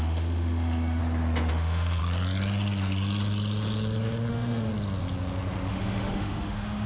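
2014 Jeep Grand Cherokee exhaust with valved mufflers, valves open and resonators deleted, passing close by and pulling away with a deep, loud, steady exhaust note. Its pitch rises a little about three seconds in and drops back about five seconds in.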